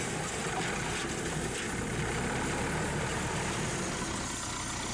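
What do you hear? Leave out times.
Zetor tractor's four-cylinder diesel engine running steadily as the tractor drives.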